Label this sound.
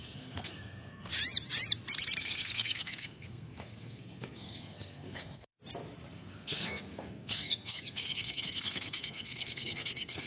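sunbird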